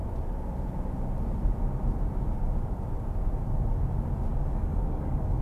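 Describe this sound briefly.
Cabin noise of a Mercedes-Benz C300 BlueTEC Hybrid driving at speed: a steady low rumble of its 2.1-litre four-cylinder diesel and the tyres on the road.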